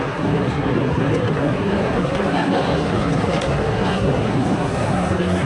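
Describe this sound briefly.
Outdoor city ambience: a steady background murmur of distant voices and urban noise, with no single event standing out.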